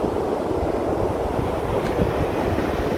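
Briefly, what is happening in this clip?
Ocean surf washing up a sandy beach, swelling and easing as the waves come in, with wind buffeting the microphone.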